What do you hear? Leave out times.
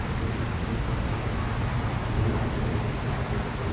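An insect chirping in the grass.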